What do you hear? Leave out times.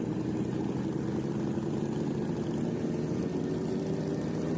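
Sport motorcycle engines running steadily at highway cruising speed, heard from a moving motorcycle.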